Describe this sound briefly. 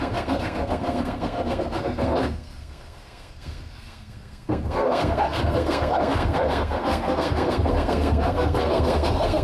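Hand rasp-file scraping in rapid strokes along the cut edge of a barrel, smoothing down the rough edge of the opening.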